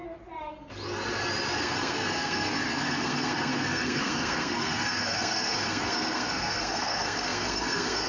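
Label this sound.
vacuum cleaner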